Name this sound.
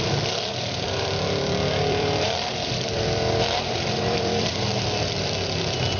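car engine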